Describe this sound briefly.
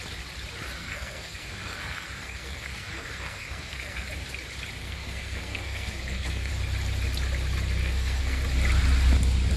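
Shallow woodland stream trickling gently over stones and leaf litter, a faint steady running-water sound.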